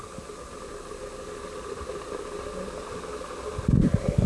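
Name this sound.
microphone handling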